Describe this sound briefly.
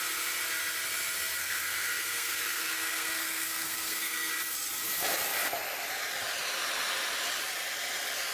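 WEN benchtop belt sander switched on and running.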